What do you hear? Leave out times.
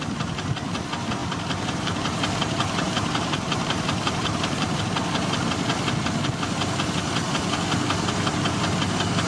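Motor grader's diesel engine running steadily under load while its blade pushes and spreads gravel.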